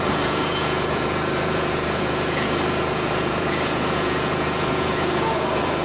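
Steady low mechanical hum of trains standing idle, over a constant background rush.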